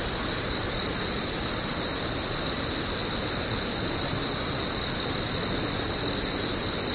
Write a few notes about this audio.
Cicadas, The sound of water, Sony PCM D50